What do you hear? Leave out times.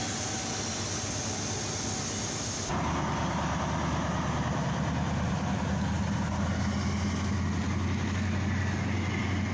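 Diesel passenger train running into the station.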